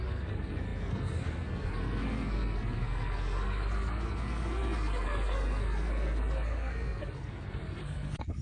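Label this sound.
tricycle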